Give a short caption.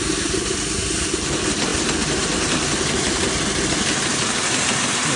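Steam engine of a 1/8-scale Shay live-steam locomotive running on steam on a stand: a steady hiss of steam with a fast, even beat.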